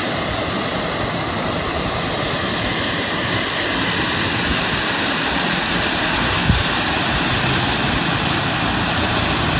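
Steady rush of water running over a rocky stream bed and down a small waterfall. One brief low thump about two-thirds of the way through.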